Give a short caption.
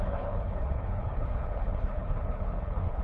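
Porsche Boxster S 3.2-litre flat-six exhaust note at highway cruise, recorded close to the tailpipe.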